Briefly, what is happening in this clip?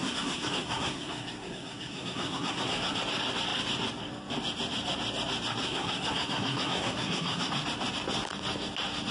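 A shoe brush scrubbed back and forth in rapid strokes over a polish-coated leather military boot, a fast steady rasping.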